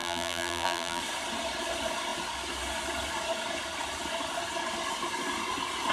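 Electric kettle heating water, a steady hiss from the element with a couple of faint ticks; the water is still only lukewarm, early in the heat-up and well short of the boil.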